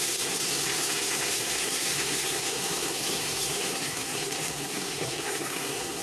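A pot boiling steadily on the fire, with an even bubbling hiss that does not change.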